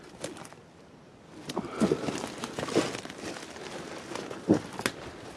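Dry leaves and brush crackling and rustling underfoot as someone walks through forest undergrowth, mostly from about one and a half seconds in, with a few sharp twig snaps near the end.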